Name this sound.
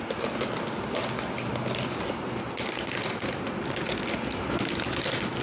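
plastic bag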